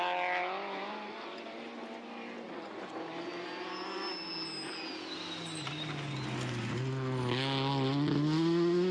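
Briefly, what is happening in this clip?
Peugeot 206 RC rally car's four-cylinder engine revving hard on a gravel stage, its pitch climbing and falling again and again with each gear change and lift.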